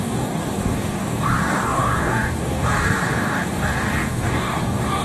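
Wild birds calling: three harsh, cawing calls about a second long each, then near the end a quick run of short, repeated higher notes.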